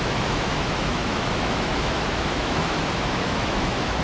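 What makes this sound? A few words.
river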